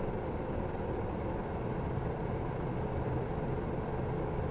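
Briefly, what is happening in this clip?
Mercedes Sprinter 319 CDI's 3.0 V6 diesel heard from inside the cab, pulling hard at high speed around 150–160 km/h.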